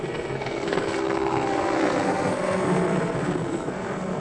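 Large helicopter flying overhead, its rotor chopping in a fast, steady beat.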